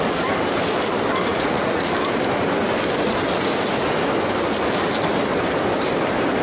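Steady rushing outdoor background noise in forest, with a few faint clicks and a short high chirp about two seconds in.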